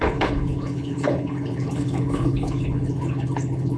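Steady low hum with a few light clicks in the first second and a half.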